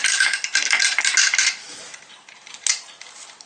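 Metal parts of a clock mainspring barrel and winder clinking and rattling as they are handled: a quick run of clinks with a ringing metallic tone for about two seconds, then a single click a little later.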